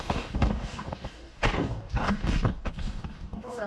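Irregular knocks, clicks and short clatters of things being handled on a kitchen counter beside an espresso machine, over a low rumble.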